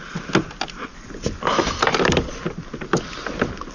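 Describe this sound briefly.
Irregular knocks and clicks of gear and a handled fish against a plastic kayak hull, some sharper than others.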